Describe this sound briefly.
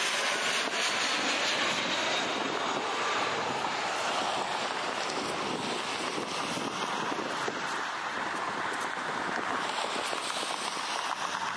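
Embraer E175 regional jet on final approach with its two GE CF34 turbofans running, loud and steady. A high engine whine holds as it nears.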